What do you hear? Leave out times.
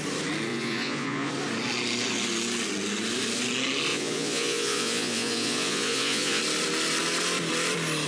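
Off-road 4x4's engine revving under load as it works through mud, its pitch rising and falling repeatedly.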